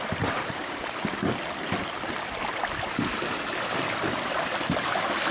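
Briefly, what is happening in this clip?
Shallow woodland creek, swollen with rainwater, rushing and splashing over rocks and gravel in a steady babble.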